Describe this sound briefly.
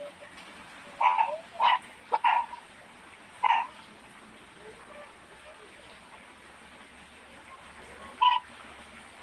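A dog barking: four short barks close together.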